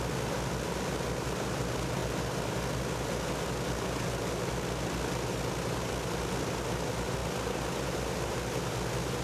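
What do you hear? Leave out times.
Rolls-Royce Griffon V12 piston engines of an Avro Shackleton Mk 2 running steadily on the ground, their contra-rotating propellers turning, during a static engine run.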